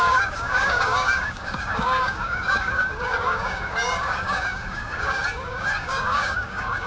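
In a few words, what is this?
geese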